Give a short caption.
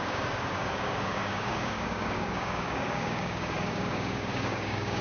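Diesel engine of a heavy tractor-trailer hauling an oversize load, running steadily as the rig rolls slowly past, over a background of street traffic noise.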